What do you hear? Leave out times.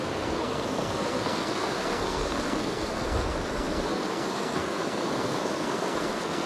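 Mountain stream running high and fast over rocks, a steady rush of white water from high spring flows.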